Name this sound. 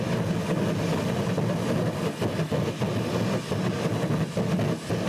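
jet engine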